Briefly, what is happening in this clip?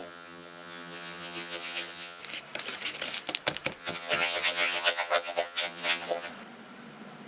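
Wire whisk beating cream cheese in a glass bowl: fast metal-on-glass clinking in several long stretches, with quieter pauses between them.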